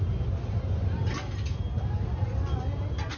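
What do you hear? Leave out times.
Busy street crowd noise: many overlapping voices over a steady traffic rumble.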